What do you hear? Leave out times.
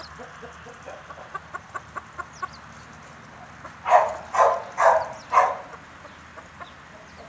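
Chickens clucking: soft quick clucks.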